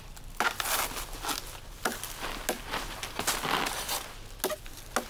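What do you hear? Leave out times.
A blade chopping at coconut in a quick, irregular run of sharp strikes.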